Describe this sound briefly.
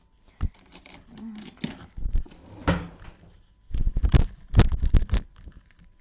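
Dishes and metal utensils clinking and clattering.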